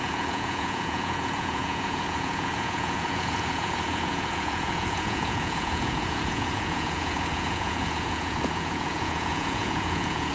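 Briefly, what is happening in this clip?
Truck-mounted crane's diesel engine running steadily at idle as it lowers a suspended load.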